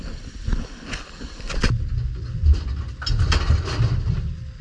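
Low, uneven rumble on a small fishing boat, heavier from about two seconds in, with a few sharp knocks.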